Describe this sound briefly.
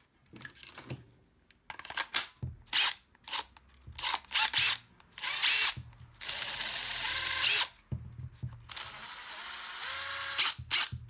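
Light clicks and knocks of plastic parts being handled and fitted.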